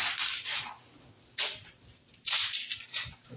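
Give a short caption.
Scattered, irregular clatters and rustles of tools being handled as a cordless drill is fetched and fitted with a bit; the drill does not run steadily.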